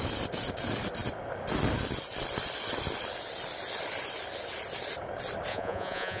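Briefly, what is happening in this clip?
Hand-held sandpaper rubbing against the inside of a jackfruit-wood bowl spinning on a lathe: a steady rushing hiss, broken by several short gaps.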